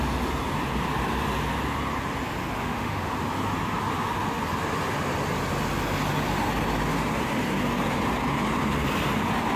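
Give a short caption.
Street traffic.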